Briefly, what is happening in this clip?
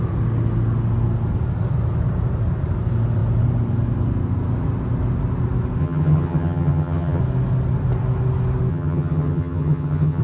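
Steady road and engine noise heard inside a car cruising at highway speed: a constant low drone with no breaks.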